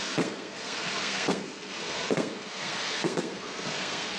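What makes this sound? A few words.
fireworks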